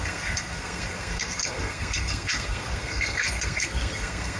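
Cat chewing dry kibble: faint, irregular crunching clicks.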